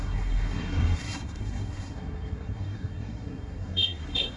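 Handling of the cardboard packaging tube as a small brushed DC motor is taken out of it, over a low steady rumble, with two short light clicks about four seconds in.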